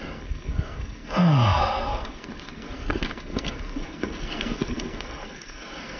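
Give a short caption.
A mountain bike rolling over a dirt trail, its tyres making a rough, steady noise.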